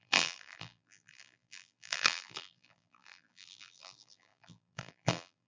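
A knife slitting and tearing open the sealed cardboard of a trading card box, with rustling as the box is handled, then a few sharp clicks and knocks as a hard plastic card holder is set down near the end. The loudest tearing comes about two seconds in.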